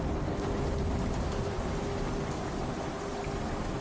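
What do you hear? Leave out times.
Heavy rain falling steadily, with thunder rumbling low in the background.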